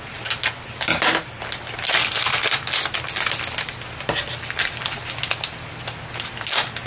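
Scissors snipping open a thin clear plastic bag, then the plastic crinkling and tearing in irregular crackles as a small toy accessory is pulled out of its wrapping; the sharpest snap comes about half a second in.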